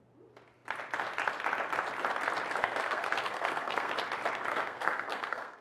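Audience applauding. It starts about a second in, holds steady and fades out near the end.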